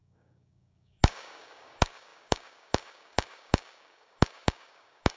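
A .22 LR Ruger Mark IV 22/45 pistol with a Volquartsen compensator fired nine times in quick succession, about two shots a second, starting about a second in. Each shot is a sharp crack with a short echoing tail.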